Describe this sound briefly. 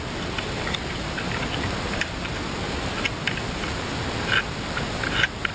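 Scattered clicks, clinks and small scrapes of tools and plastic parts as a small chainsaw is worked on by hand, over a steady background rush. The saw's engine is not running.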